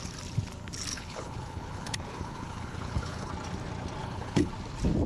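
Honda 30 hp four-stroke tiller outboard running steadily at low trolling speed, with wind on the microphone. There are a few short knocks in the boat, and the loudest thumps come near the end.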